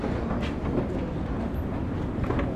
W 35th St, New York, NY, USA - Wooden Escalators from the 1920s and 1930s.
Sound of the wooden escalators at Macy's dating from the 1920s and 1930s.
The New York Times describes the sound as "Bu-da-bumbum, bu-da-bumbum, bu-da-bumbum."
Also, listen to the recording made by david.j.pitt :